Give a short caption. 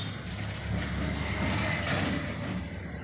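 Heavy diesel engine idling steadily.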